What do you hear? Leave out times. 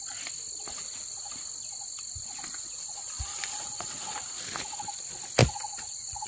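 Insects buzzing in steady high-pitched tones.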